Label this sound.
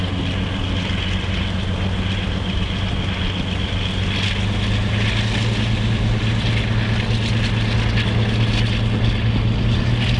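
diesel locomotive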